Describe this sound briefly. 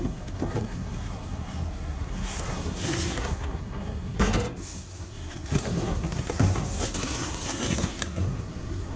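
Rummaging in a dumpster: cardboard boxes and other junk scraping, rustling and knocking as they are lifted and shifted, with many short thumps and clatters. A steady low rumble runs underneath.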